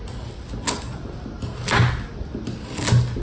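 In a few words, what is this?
knife chopping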